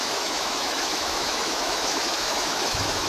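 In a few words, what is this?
fish tank water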